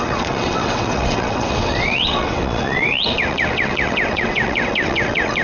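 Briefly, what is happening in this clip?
Male northern cardinal singing.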